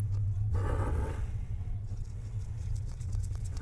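A steady low hum throughout, over which a Torx T8 screw is driven into a laptop's metal display hinge with a precision screwdriver: a brief scrape about a second in, then faint rapid ticks in the second half.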